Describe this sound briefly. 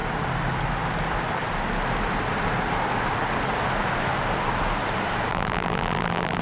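Steady rain hiss with scattered tapping drips. A faint low hum comes and goes underneath.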